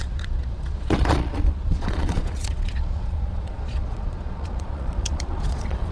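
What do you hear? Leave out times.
Scattered small clicks and rattles of handling.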